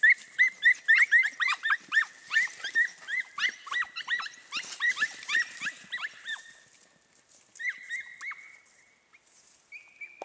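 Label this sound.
dog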